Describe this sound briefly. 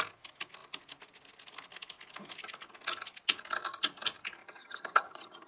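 Irregular light clicks and ticks of hands working stripped electrical wires and a plastic duplex outlet, bending the wire ends into hooks for the outlet's screw terminals.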